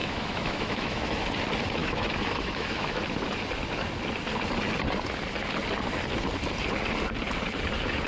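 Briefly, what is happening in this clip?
Wind buffeting the microphone of a camera on a moving mountain bike, a loud gusting rumble that swells and falls, mixed with the bike's rolling noise on the trail.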